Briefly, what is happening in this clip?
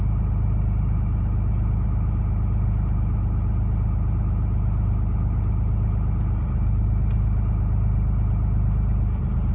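A 2004 Dodge Ram's 5.9 Cummins inline-six turbodiesel idling steadily while still cold, just after a start at about 4°F with no block heater, heard from inside the cab.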